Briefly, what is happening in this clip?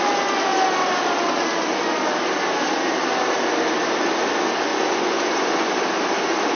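Loud steady rushing of a fire truck under way, engine and road noise heard inside the crew cab.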